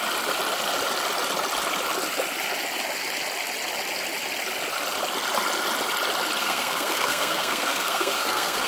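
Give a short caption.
Shallow rocky creek running and trickling over stones in small cascades, a steady water sound.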